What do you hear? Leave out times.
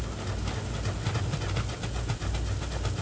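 Hands pressing, squeezing and scooping a heap of crushed gym-chalk and cornstarch powder, giving soft crunches.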